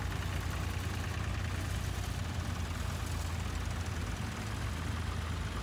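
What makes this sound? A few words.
tractor engine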